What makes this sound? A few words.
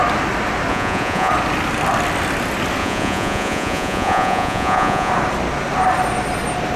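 dog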